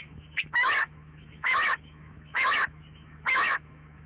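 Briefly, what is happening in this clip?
Female common quail calling.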